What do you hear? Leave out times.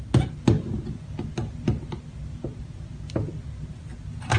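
Irregular clicks and knocks of an 18-55 mm kit lens being handled and pressed against a Canon DSLR body's lens mount, in fumbling attempts to fit it before it has seated.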